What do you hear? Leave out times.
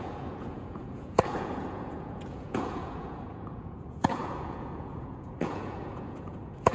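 Tennis rally: sharp racket strikes on the ball.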